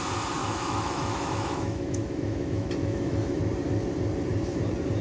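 Diesel-electric locomotive engine idling close by, a steady low pulsing rumble. A loud hiss over it stops suddenly about two seconds in.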